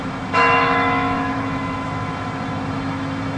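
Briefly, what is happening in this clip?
The hour bell of the Kremlin's Spasskaya Tower clock striking ten o'clock.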